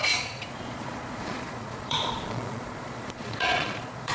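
Metal ladle clinking against a stainless-steel pressure cooker pot as cooked chickpeas are scooped from their water and tipped into a ceramic bowl. It comes as a few separate clinks, the sharpest about three and a half seconds in.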